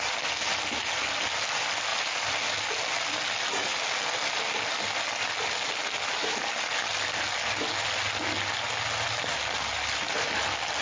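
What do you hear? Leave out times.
Macaroni and beef stir-frying in a pan.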